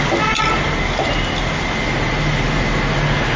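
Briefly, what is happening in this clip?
Tamarind curry boiling in a steel pot, a steady bubbling hiss over a low hum.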